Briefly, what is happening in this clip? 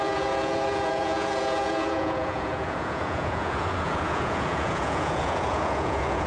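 Diesel freight locomotive air horns sounding long chords, several different horns one after another.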